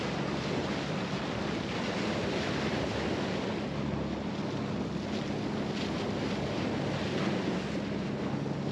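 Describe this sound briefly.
Boat engine running steadily under way, a low drone under the rush of water along the hull, with wind buffeting the microphone.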